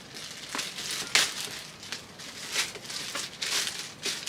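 Clear plastic wrapping crinkling as a boxed figure is handled and pulled from its bag: a series of short rustles, the loudest just over a second in.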